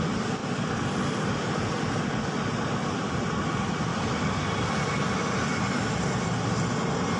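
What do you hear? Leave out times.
Steady road traffic: cars and motorcycles passing on a wide multi-lane road, engines and tyres blending into a continuous noise.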